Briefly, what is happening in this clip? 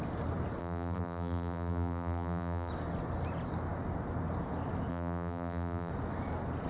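Steady low outdoor background rumble, with a few faint high chirps and ticks scattered through it.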